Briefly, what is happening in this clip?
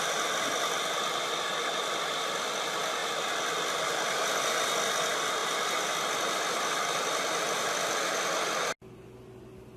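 Handheld electric hair dryer running steadily: a constant rush of blown air with a faint high whine.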